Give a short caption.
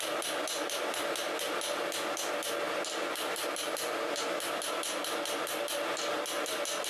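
Hand hammer striking red-hot steel bar stock on an anvil in a steady run of rapid blows, forging an S hook, with the anvil ringing on between strokes.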